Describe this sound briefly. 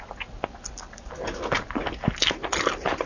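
Close-miked chewing and biting of a meat-filled sticky rice dumpling (zongzi).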